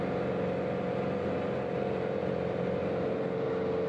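Single-engine light aircraft's engine and propeller running steadily at full takeoff power, heard loud from inside the cockpit as the plane rolls down the runway. It is a constant, even drone at a steady pitch.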